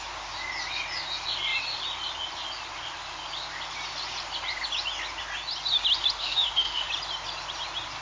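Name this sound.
budgie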